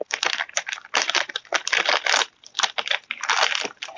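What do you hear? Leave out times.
Clear plastic zip-top bag crinkling as it is handled, a string of short irregular crackles.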